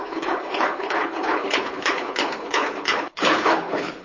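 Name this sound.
sheet metal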